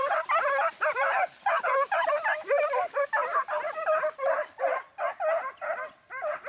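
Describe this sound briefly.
A pack of hunting hounds giving tongue, with rapid, overlapping high yelps as they run a scent trail.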